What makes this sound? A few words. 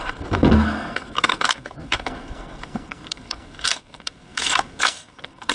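rifle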